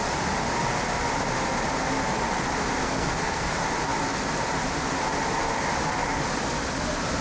after a couple of hot days, it started to rain
The Hague, The Netherlands, 10 July 2010